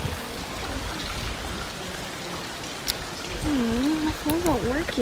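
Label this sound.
voice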